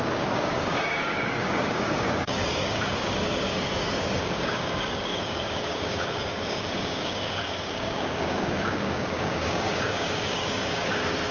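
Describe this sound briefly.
Toilet roll packing machine for plastic film running.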